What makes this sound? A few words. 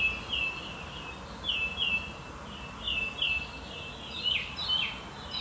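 bird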